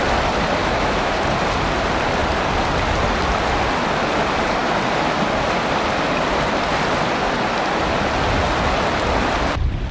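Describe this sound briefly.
Fast river water rushing over rocks in rapids: a steady, even rush.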